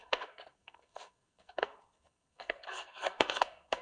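Small plastic and metal repair tools being handled in a moulded plastic tray: a string of light clicks and knocks, a few at first and then a busy cluster in the second half.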